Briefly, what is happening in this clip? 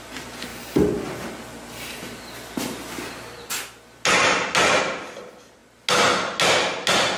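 Repeated striking blows knocking a hardwood panel's pins down into the slots of its mating board to close a wood joint. The blows come in quick groups of two to four, each ringing briefly, with short pauses between groups and a few softer knocks before them.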